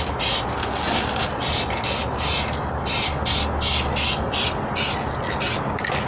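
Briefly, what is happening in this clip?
Birds calling over and over, short calls coming singly and in quick runs, over a low rumble.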